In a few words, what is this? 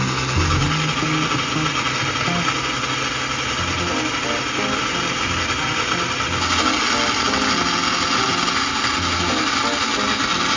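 model train motor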